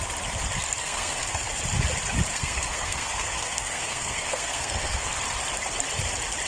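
River water running over stones: a steady, faint rushing, with a few brief low thumps about one and a half to two seconds in.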